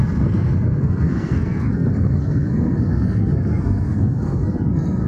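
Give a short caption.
Road traffic on the street below a footbridge, under a heavy low rumble of wind on the microphone.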